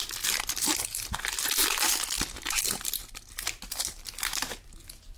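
Plastic foil wrapper of a Topps baseball card pack being torn open and crinkled by hand. The crackling dies down about four seconds in.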